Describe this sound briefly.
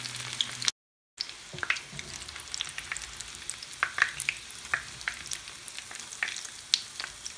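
Kola urundai (vegetable kofta balls) deep-frying in hot oil in a pan: a steady sizzle with many sharp crackles and pops, and a fork prodding and turning the balls.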